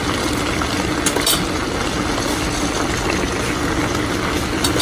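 Pan of raw chicken mince, onion and garlic-ginger paste sizzling steadily on the stove, with one light click about one and a half seconds in.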